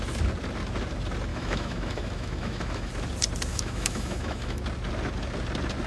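Low, steady rumble inside a car's cabin, with a couple of faint clicks past the middle.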